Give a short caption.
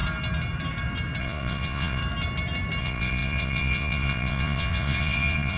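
Railroad crossing signal's FS mechanical bells ringing steadily: a fast, even hammering of gong strikes over a low, steady rumble.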